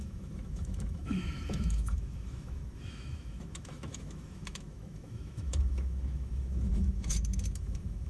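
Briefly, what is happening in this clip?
Irregular metallic clinks, rattles and knocks from hands and tools working in a bus's under-dash wiring, over a steady low rumble.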